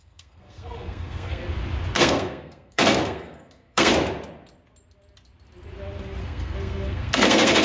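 H&K UMP submachine gun firing at an indoor range. Three separate reports come about a second apart, each with a reverberant tail. Near the end a longer rapid string of shots lasts about a second and a half and is the loudest part.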